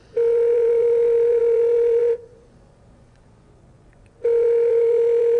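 Ringback tone of a video-chat call while it connects: one steady tone that sounds for about two seconds, stops for two seconds, then sounds again for two.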